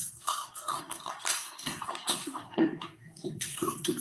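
Close-up wet chewing and lip smacks of a person eating a mouthful of food, in irregular short smacks and clicks, one louder smack near the end.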